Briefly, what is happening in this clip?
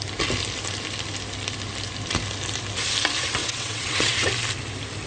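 Chopped onion, carrot and minced meat frying in a stainless steel pot while being stirred with a wooden spoon.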